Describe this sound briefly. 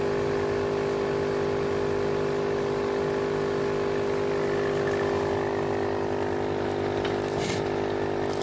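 Small aquarium pump humming steadily, with water trickling in the tank.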